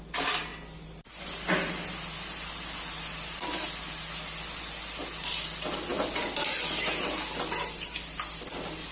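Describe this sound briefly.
Hot oil sizzling steadily as a batch of omapodi (gram-flour sev) deep-fries in an aluminium kadai, with a few brief clinks of a perforated steel ladle against the pan.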